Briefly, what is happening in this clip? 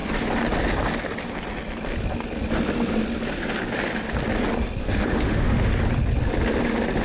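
Mountain bike riding fast down a dirt singletrack: a steady rush of tyre and riding noise that swells and fades with speed, with occasional knocks and rattles as the bike goes over bumps.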